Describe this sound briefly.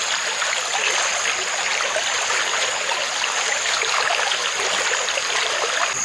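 Shallow creek water trickling and babbling over stones.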